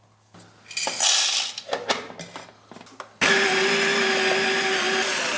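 Baratza coffee grinder switching on about two-thirds of the way in and running steadily, grinding a 16 g espresso dose. Before it come a few light metallic clinks of cups being handled.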